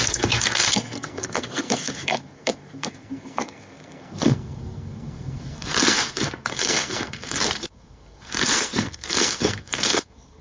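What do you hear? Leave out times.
Slime being worked by hand in a string of short clips: stirred, stretched and pressed. It makes sticky crackling and tearing sounds with runs of sharp pops and clicks, and brief gaps where the clips change.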